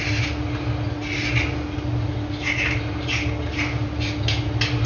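Soft, irregular scraping strokes of a hand vegetable peeler working over vegetables, about a stroke every second or so, over a faint steady hum.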